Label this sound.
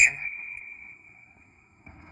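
whistle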